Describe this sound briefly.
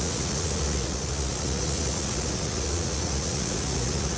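Steady roar of a spray booth's ventilation.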